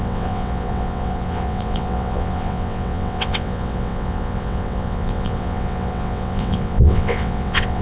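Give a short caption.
Computer keyboard keys and mouse buttons clicking: scattered single clicks.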